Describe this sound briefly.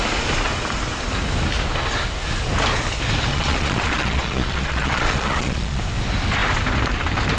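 Mountain bike riding down a dirt trail, heard on a rider-mounted camera: steady wind buffeting on the microphone, with repeated short bursts of tyre noise and knocks as the bike runs over the dry, loose surface.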